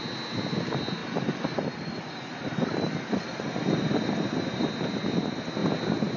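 Rotary die cutting and slitting machine running, its slitting section cutting a self-adhesive label web into narrow strips: a steady mechanical running noise with a thin high-pitched whine, overlaid by a dense, irregular crackle that grows thicker about half a second in.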